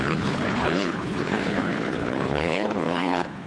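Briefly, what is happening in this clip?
Motocross bike engines revving hard as riders race down the dirt track, the pitch climbing and falling with each throttle change and shift.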